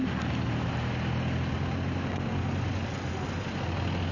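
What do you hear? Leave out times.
Steady outdoor rumble of road traffic with wind on the phone's microphone.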